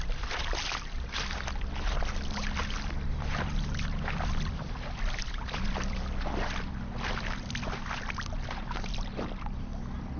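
Gumboots wading through shallow floodwater: irregular splashing and sloshing with each step, the splashes thinning out near the end.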